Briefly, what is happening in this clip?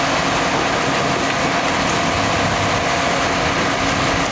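Steady drone of the flash-butt welding truck's engine and power unit running, with occasional sharp metallic clinks of tools on the rail.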